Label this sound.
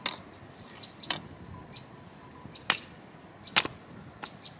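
bamboo chopping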